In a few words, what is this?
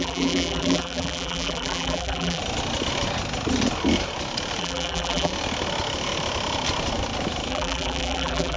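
motorcycle engine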